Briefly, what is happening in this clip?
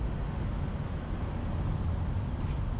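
Steady low rumble of wind and road noise from a car driving, picked up by an onboard GoPro camera.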